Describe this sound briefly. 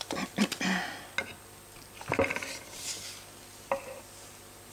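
Scattered small clicks and knocks of objects handled on tables.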